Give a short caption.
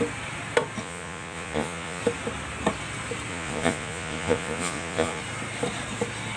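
Oil dripping from the opened front axle housing of an Iseki Landhope TU175F tractor into a pan of drained oil.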